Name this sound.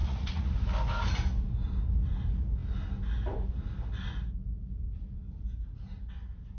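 sound effect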